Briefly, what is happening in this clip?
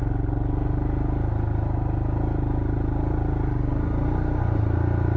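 Royal Enfield Himalayan's single-cylinder engine running as the bike rides along a dirt trail, revs rising and easing a little, picked up by a helmet-mounted mic.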